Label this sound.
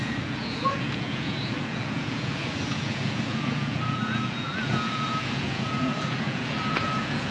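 reversing alarm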